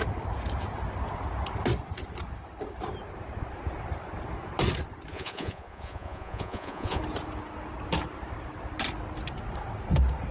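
Plastic clips on a Tesla Model 3 cowl cover panel popping loose as the panel is pulled up by hand. There are about five sharp snaps spread over the stretch, the last one the loudest with a dull thud, over a steady low rumble.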